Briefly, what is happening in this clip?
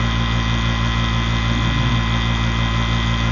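CPS VPC2SU 2 CFM electric vacuum pump running steadily, pulling a deep vacuum on the gauge manifold and hoses at around 950 microns.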